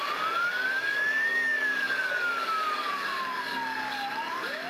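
Ambulance siren on wail. It rises in pitch for under two seconds, falls more slowly for about two and a half, then starts rising again near the end. A steady low hum runs underneath.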